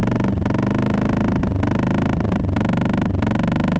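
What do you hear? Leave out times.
1976 Honda XL350's single-cylinder four-stroke engine running as the bike rolls along at low speed, its pitch rising and falling with the throttle.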